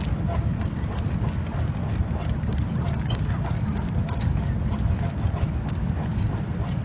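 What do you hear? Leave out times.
A Great Dane trotting on asphalt while pulling a dog sulky: light irregular clicks of its nails and paws on the pavement.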